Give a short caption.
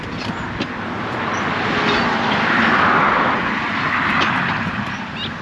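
A car passing on the road.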